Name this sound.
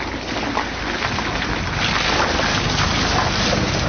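jeep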